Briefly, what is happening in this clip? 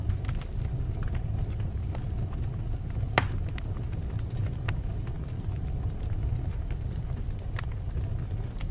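Wood logs burning in a fireplace: a steady low rumble of flame with scattered crackles throughout and two sharper, louder pops.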